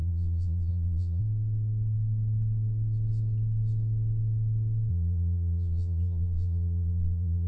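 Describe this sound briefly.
Arctic P120 PWM 120 mm PC fan recorded at about 1 cm, running with a strong steady low hum and fainter higher tones.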